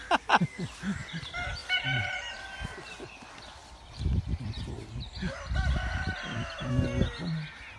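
A rooster crowing: one long call starting a little over a second in, with a low rumbling later on.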